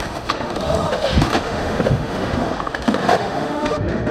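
Skateboard wheels rolling on smooth concrete, with several sharp clacks of the board striking the ground in pairs and singly.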